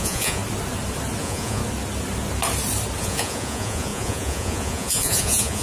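Scattered sharp clinks of steel utensils and pans as fried potato and papaya pieces are added to a kadai of boiling curry, with a quick cluster of clinks near the end, over a steady low background noise.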